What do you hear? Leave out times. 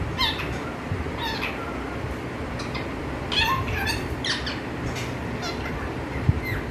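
Pet green parakeet chattering.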